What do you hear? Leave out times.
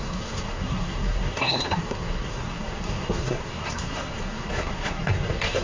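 Lit gas stove burner giving a low steady hum under a tawa, with a few light clicks and knocks scattered through.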